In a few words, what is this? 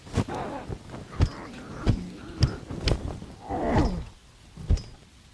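camping cot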